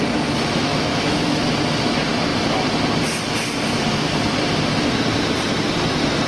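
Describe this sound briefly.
Thermwood five-axis CNC router's spindle running and its cutter milling a laminated wood block.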